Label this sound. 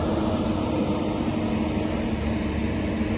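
engine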